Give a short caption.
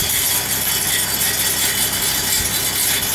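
Toyota Land Cruiser's engine idling with a steady mechanical rattle and hiss as the 4x4 creeps slowly backward.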